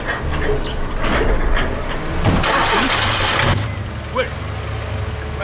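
Audi 80 sedan's engine running, with a loud surge of engine noise lasting about a second near the middle, then settling to a steady idle.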